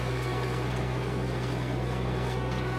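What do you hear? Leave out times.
Summit TX25 compact tractor engine running steadily under load as it pulls a ditching box through the soil, with a few short knocks.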